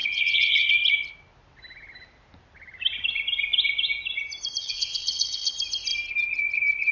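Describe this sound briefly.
Songbirds singing steadily: short phrases of clear whistled notes alternating with rapid high trills, with brief pauses between phrases.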